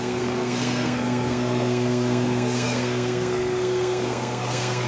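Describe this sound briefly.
Paper-bag making machinery running.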